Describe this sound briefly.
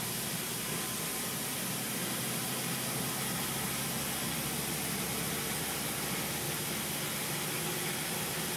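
Scania N230UB single-decker bus's five-cylinder diesel engine and running noise, heard from inside the saloon.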